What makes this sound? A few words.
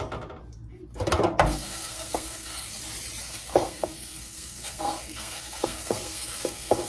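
aerosol spray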